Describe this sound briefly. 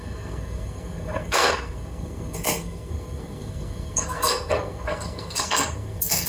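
Kitchen utensils and containers being handled at a gas stove while tea is made: an irregular clatter of knocks and clinks.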